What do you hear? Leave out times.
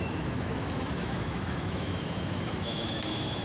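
Steady street traffic noise from a busy road.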